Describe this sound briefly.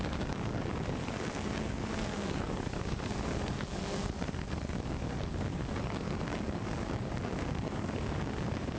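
3DR Solo quadcopter's motors and propellers buzzing steadily close by, mixed with wind rushing over the microphone.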